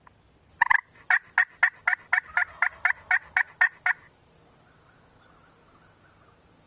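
Wild turkey yelping: a run of about fourteen evenly spaced, fairly loud calls, about four a second, lasting some three seconds.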